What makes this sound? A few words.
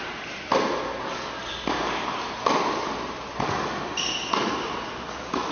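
tennis ball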